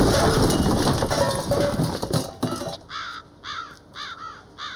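A loud, dense rush of noise with many knocks for the first three seconds, then a bird calling five times in quick succession, much quieter.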